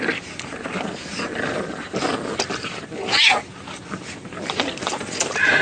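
A cat making sounds, with one short, loud cry about halfway through.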